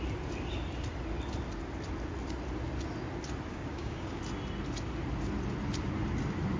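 Footsteps on a paved path, heard as a run of short clicks, over a steady low rumble, with a few faint bird chirps.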